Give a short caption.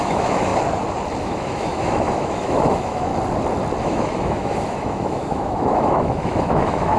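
Surf washing and breaking against jetty boulders, with wind on the microphone.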